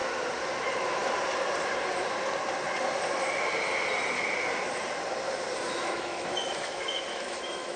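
MTR electric multiple-unit train running through a station platform without stopping, a steady noise of wheels and motors. A brief high wheel squeal comes about three and a half seconds in. The sound eases off in the last few seconds, with one sharp click near the end.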